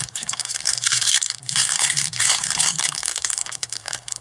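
Rustling, crinkling handling noise with many small clicks and scrapes, from a phone being moved about close to its microphone. A faint low hum runs underneath.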